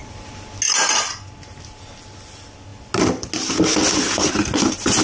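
A metal fork scraping and tapping against a frying pan and a small bowl: two short scrapes early, then a busy run of clinks and clatter from about two and a half seconds in.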